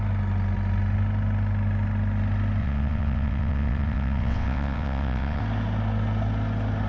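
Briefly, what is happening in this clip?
New Holland L783 skid steer engine running steadily.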